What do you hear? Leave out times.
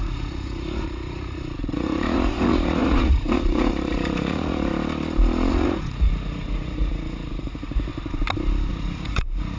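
Yamaha dirt bike engine running along a rough trail, the revs rising and falling over and over. Over it come clattering and several sharp knocks.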